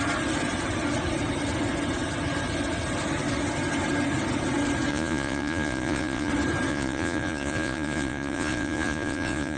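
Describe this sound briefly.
Small automatic toilet-paper band saw cutting machine running.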